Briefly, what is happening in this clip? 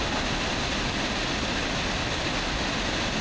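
Iguazu Falls at close range: a loud, steady rush of heavy falling water and spray.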